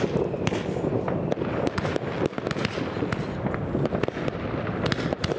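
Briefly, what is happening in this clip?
Fireworks going off thickly: many sharp bangs and pops overlap without a break over a continuous low rumble, as a fireworks battery fires comets upward in a fan.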